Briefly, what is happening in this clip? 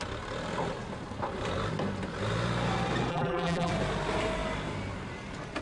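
Kubota M6040SU tractor's four-cylinder diesel engine labouring as it drags a loaded trailer through deep paddy mud.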